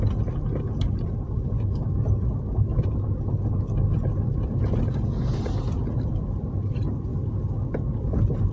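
Steady low rumble of a car's engine and tyres heard from inside the cabin while driving on a wet road. A brief hiss rises and fades a little past the middle as an oncoming van passes.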